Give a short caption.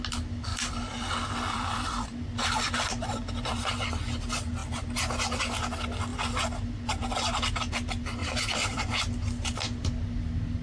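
Paper and card being handled, rubbed and pressed down on a craft mat.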